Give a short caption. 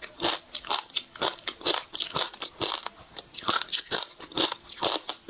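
Close-miked chewing of passion fruit seeds.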